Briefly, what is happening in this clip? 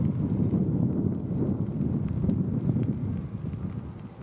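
Wind buffeting the camera's microphone.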